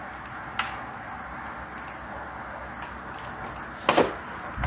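Plastic clicks and a short scrape from a cable plug being handled and fitted at the back of an Epson L121 inkjet printer: one click about a second in, a louder scrape about four seconds in, and another click just after it.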